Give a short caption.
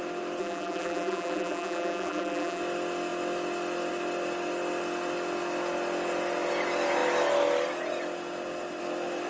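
Steady, even drone of idling diesel train engines, with a faint regular pulsing in the hum.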